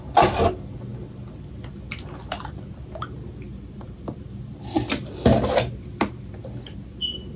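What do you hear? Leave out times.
A few sharp knocks and clicks from a plastic milk jug and a plastic measuring cup being handled on a tray while milk is poured.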